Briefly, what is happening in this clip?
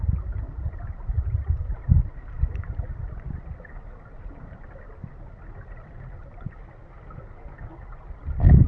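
Muffled underwater noise picked up by a submerged action camera.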